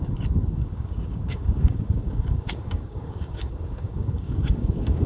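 Leatherman Surge's 420HC plain-edge main blade whittling a dry stick: short, crisp, irregular snicks as shavings come off. Wind buffets the microphone with a steady low rumble, the loudest sound.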